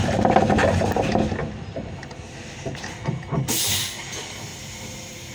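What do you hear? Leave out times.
Interior noise of a Solaris Urbino 18 III articulated city bus on the move, engine and road noise with a steady whine.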